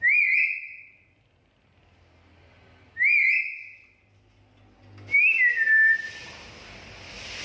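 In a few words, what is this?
lory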